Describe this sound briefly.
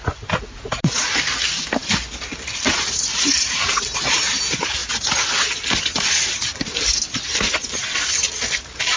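Wet mud being pressed and smeared by hand onto a woven frame of sticks and roots: irregular squelches and slaps.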